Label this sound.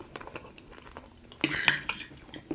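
fork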